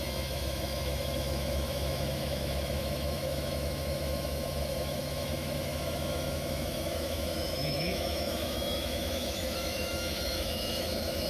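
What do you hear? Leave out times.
Small micro turbine (gas turbine) engine running and spooling up after ignition.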